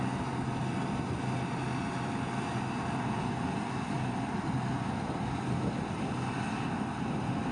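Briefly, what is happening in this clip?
Deutz-Fahr Topliner 4065 HTS combine harvester running steadily under load while harvesting barley, its engine and threshing machinery making an even, continuous hum.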